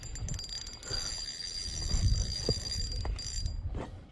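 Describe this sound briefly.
Spinning fishing reel being cranked to reel in line.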